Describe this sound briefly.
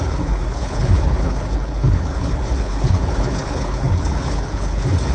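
Heavy rain drumming on a car's roof and windshield in strong gusty wind, heard from inside the car.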